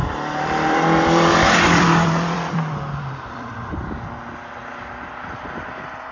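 A car engine swells loudly to a peak about one and a half seconds in, like a car revving or passing by, then falls back to a lower, steady running note.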